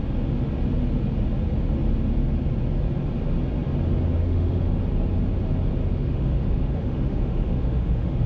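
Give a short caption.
A car driving along a road, heard from inside the cabin: a steady low rumble of tyre and engine noise.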